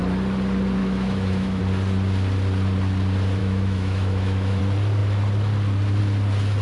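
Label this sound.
jet ski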